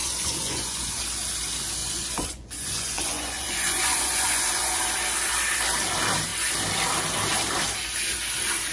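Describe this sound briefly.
Pull-down kitchen faucet sprayer running steadily, spraying water over a wet cat's fur and into a stainless steel sink.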